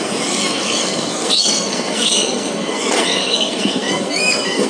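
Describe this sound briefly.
Wild birds chirping over and over with short high calls.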